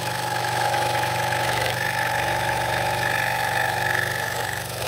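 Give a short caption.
Scroll saw running steadily, its reciprocating blade cutting through double-stacked wood as the piece is fed around tight curves.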